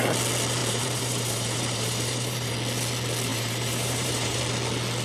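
Oxy-acetylene torch flame hissing steadily as it melts a small puddle to fusion-tack two steel strips together, over a steady low hum. The hiss drops a little less than half a second in.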